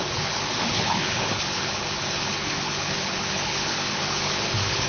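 Meat patties frying in a pan with a steady soft sizzle, over a steady low hum, with a couple of faint knocks near the end.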